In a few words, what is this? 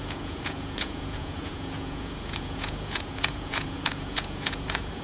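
scalp scratching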